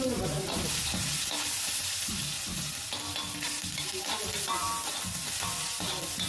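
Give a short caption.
Sliced onions sizzling in hot oil in a black wok, stirred and scraped with a metal spatula, with frequent clicks and scrapes of metal on the pan.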